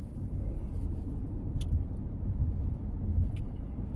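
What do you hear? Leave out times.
Steady low rumble of road and engine noise inside a moving car's cabin.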